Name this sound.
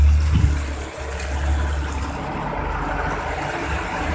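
simmering sauce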